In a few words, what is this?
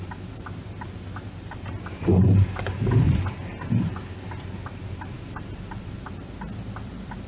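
turn signal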